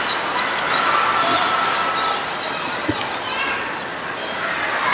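Small birds chirping in quick, short calls over a steady background hum of outdoor noise, with one longer held note about a second in.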